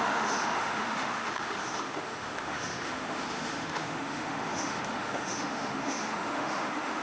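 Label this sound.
dog scratching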